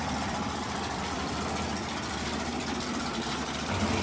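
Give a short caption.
Muscle-car V8 engines idling one after another, with the engine note changing abruptly at each cut to the next car.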